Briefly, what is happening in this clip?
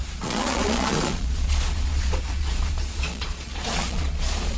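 Shower water spattering onto the hood and sleeves of an Arc'teryx Beta SL Hybrid rain jacket, with the shell fabric rustling as the wearer moves under the spray during a waterproofing test.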